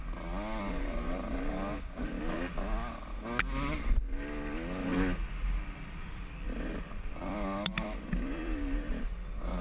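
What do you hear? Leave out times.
Off-road motorcycle engine heard close up from the rider's own bike, its revs rising and falling constantly with the throttle on a rough trail.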